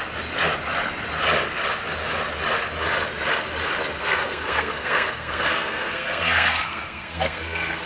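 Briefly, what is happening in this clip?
Electric RC helicopter (KDS Agile 5.5) in 3D flight: rotor blades whirring and the motor whining, its pitch sliding up and down as the blades load and unload. A few sudden loud knocks cut through the steady hum.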